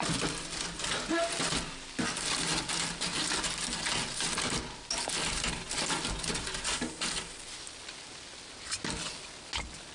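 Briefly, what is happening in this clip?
Irregular knocks, taps and clinks of hard objects being handled, some with a short ring.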